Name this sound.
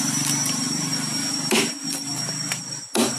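wood chopping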